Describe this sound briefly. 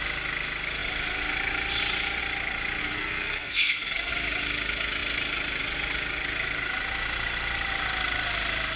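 Go-kart running laps, its motor's pitch rising and falling over and over above a steady high whine and low rumble.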